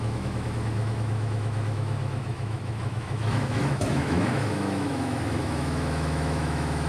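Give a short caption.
Honda CB500 air-cooled inline-four engine running at a fast idle, firing on all four cylinders.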